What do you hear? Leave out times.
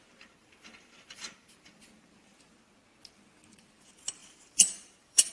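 Clicks, knocks and rattles of metal and plastic parts being handled and fitted as a pedal is mounted on an air bike's crank arm.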